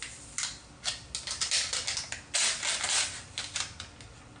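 Crinkling and rustling of the protective wrap as it is peeled off a MacBook Pro power adapter and its coiled cable: a string of short crackles, loudest about two and a half seconds in.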